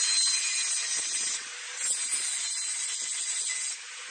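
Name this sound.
angle grinder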